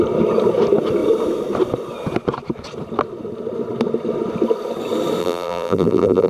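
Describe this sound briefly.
Muffled underwater noise picked up by a camera submerged in a pool: a steady hum with irregular bubbling from scuba divers' exhaled air, and a few sharp clicks.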